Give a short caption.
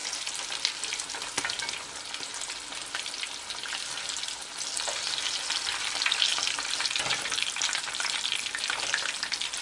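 Pomfret fish pieces shallow-frying in hot oil in a non-stick pan, a dense steady sizzle with constant small crackles and pops, the fish fried to golden brown.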